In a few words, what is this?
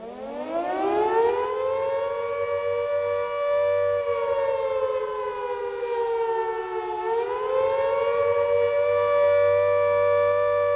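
siren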